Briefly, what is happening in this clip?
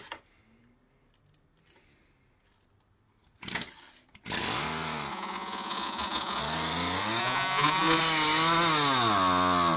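Kawasaki 22.6cc two-stroke petrol model-boat engine running on a homemade carburettor.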